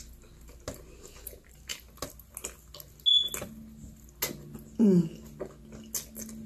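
Mouth noises of someone eating pizza: soft chewing clicks and smacks. A short, sharp high-pitched squeak about three seconds in is the loudest sound, and a brief falling voiced sound follows a couple of seconds later.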